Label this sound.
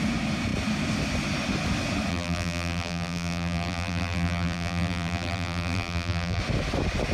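jet engine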